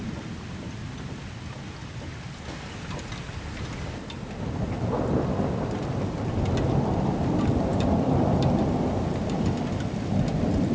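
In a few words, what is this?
thunder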